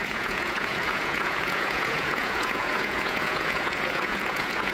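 A full theatre audience applauding: dense, steady clapping that holds at one level throughout.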